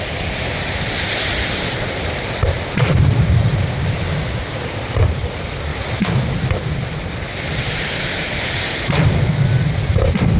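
Aerial fireworks shells bursting, about eight sharp bangs at uneven gaps of one to two seconds, several trailing off in a low rumble. Surf washes steadily underneath.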